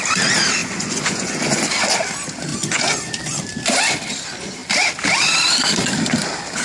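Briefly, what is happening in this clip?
DHK Zombie 8E 4WD brushless RC truck driving, its electric motor giving a whine that rises and falls again and again as it speeds up and slows, with tyre noise and sharp knocks from jumps and tumbles.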